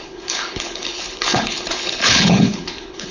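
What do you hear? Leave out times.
Paper wrappers and a cardboard box of green bean cakes crinkling and rustling as they are handled and pulled open, in scattered small crackles.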